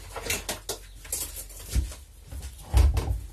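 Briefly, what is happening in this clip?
Handling noises from objects being moved about on a workbench.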